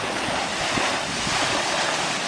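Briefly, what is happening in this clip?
A mini racing boat's 40 hp outboard motor running at speed.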